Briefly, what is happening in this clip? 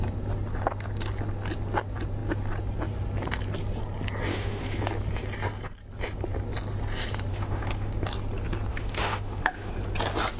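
Close biting and chewing of Xinjiang baked buns (kaobaozi), the baked pastry crust crunching and crackling between wetter chewing sounds, over a steady low hum.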